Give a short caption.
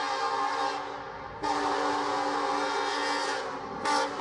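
Norfolk Southern diesel locomotive's air horn sounding the grade-crossing signal, long, long, short, long.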